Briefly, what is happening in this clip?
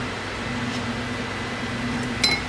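Steel clutch plates from a ZF 8HP automatic transmission clinking against each other as they are picked up and laid down on a metal-topped workbench.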